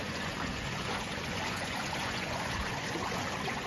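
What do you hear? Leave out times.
Shallow stream running steadily over stones, with a few faint clicks.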